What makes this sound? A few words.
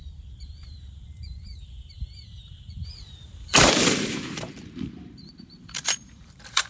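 rifle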